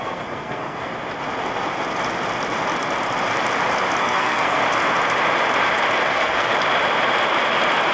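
Automatic car wash heard from inside the car: water spraying and streaming over the windshield and body as a steady hiss that grows gradually louder. Near the end a rotating wash brush reaches the windshield.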